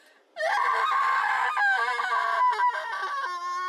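A woman screaming in terror. The scream breaks out suddenly under half a second in and runs on loud, wavering in pitch and catching, then settles into a held, crying wail near the end.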